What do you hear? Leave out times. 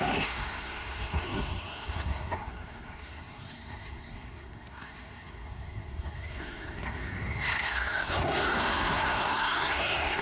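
Brushless electric RC monster trucks, a Redcat Avalanche XTE on a 4S battery among them, driven in bursts: the motor whine rises and falls several times. A few sharp knocks come through.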